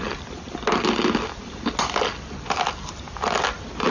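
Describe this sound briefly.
Dry chunks of Turkistan white clay crunching and clicking.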